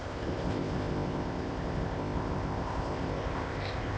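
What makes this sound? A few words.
engine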